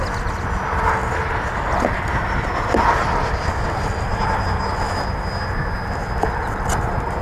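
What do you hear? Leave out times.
Hands handling a crashed RC biplane's damaged airframe: a few sharp clicks and taps.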